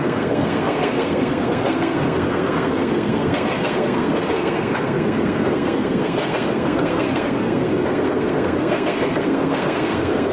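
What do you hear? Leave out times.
Freight train's loaded flatcars rolling past close by: a steady rumble of steel wheels on rail.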